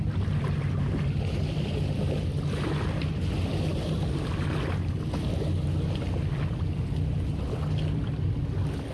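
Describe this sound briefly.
Wind buffeting the microphone, with small waves lapping at the shoreline.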